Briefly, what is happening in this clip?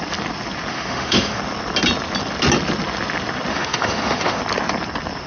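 Instant ramyeon cooking in a stainless steel pot on a portable gas stove: the water boiling, with chopsticks stirring the noodles and clicking against the metal pot now and then.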